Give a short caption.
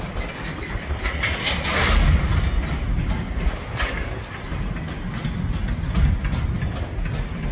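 Empty steel coal hopper cars of a freight train rolling past with a steady rumble, their wheels clicking over the rail joints.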